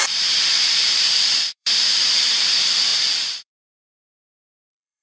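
Water cannon spraying: two bursts of hissing spray, each about a second and a half with a short break between, the first opening with a brief sharper rush.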